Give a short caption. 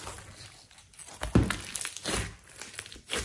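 Glossy slime being stretched, folded and pressed by hand, making sticky crackling pops and clicks.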